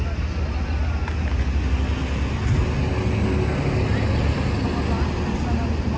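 A bus engine running with a steady low rumble that builds and is loudest around the middle, over faint voices of passers-by.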